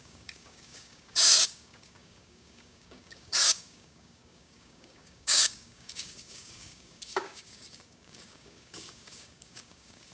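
A hand-held root-lift spray bottle sprayed three times, short hissing spritzes about two seconds apart, with a smaller click a couple of seconds after the last.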